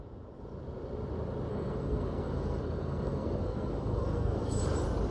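Road and engine noise of driving in dense city traffic, a steady low rumble that grows louder over the first two seconds. A brief high-pitched squeak about five seconds in.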